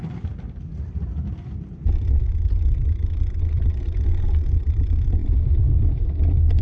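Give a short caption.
Wind buffeting the microphone of a handlebar-mounted camera as a Rockrider mountain bike is ridden along a dirt path, with tyre rumble and scattered knocks from bumps.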